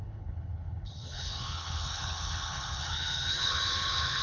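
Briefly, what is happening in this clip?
Milwaukee M12 FUEL cordless right-angle die grinder spinning with no load.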